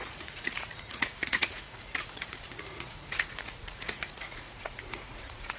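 Footsteps crunching along a leaf-littered dirt forest path: irregular clicks and crackles, busiest about one to two seconds in.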